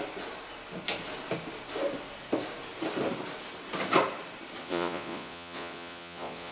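Plastic windshield cowl cover being pushed and fitted into place by hand: a run of irregular light knocks, clicks and scrapes, the loudest about halfway through.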